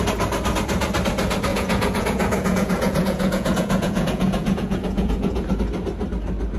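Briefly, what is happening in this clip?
Darjeeling Himalayan Railway B Class narrow-gauge steam locomotive working past, hauling its carriages, its exhaust beating in a rapid, even rhythm.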